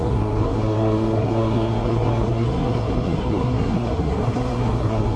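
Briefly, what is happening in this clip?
Motorcycle engine running under way, its pitch climbing steadily through each gear and dropping back at several gear changes.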